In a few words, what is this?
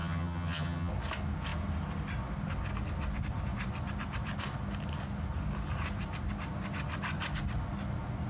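kitten claws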